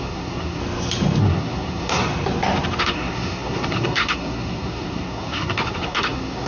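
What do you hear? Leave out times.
Light, scattered metal clicks and taps of snap ring pliers and a steel snap ring being worked into a wheel bearing housing, over a steady low hum.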